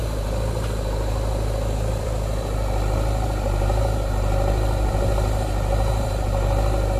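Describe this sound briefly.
JCB backhoe loader's diesel engine running steadily while it digs and loads soil.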